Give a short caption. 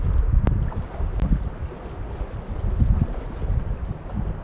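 Wind buffeting the microphone in gusts, a low rumble that rises and falls.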